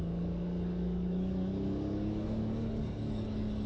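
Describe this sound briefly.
Turbocharged 2JZ-GTE straight-six of a 1996 Lexus SC300, heard from inside the cabin, pulling hard through the gears.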